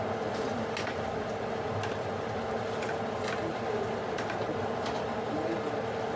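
Cooking on a stove: a steady hum and hiss with irregular sharp pops and clicks.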